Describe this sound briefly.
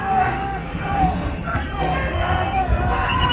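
Many voices of spectators and players talking and calling out over one another.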